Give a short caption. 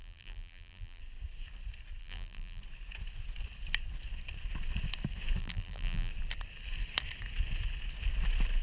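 Bird Aeris One45 mountain bike descending a steep, wet, muddy trail: a loud, uneven low rumble of wind and rough ground on the camera microphone, tyres hissing over the wet mud, and a few sharp clicks from the bike rattling over bumps.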